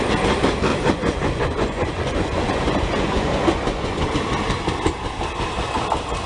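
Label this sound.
train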